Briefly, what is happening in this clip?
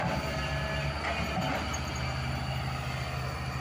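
Doosan DX225LCA crawler excavator's diesel engine running steadily under hydraulic load as the machine swings its loaded bucket.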